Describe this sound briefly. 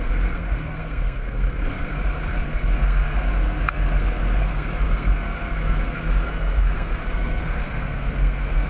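Single-cylinder quad bike engine pulling away.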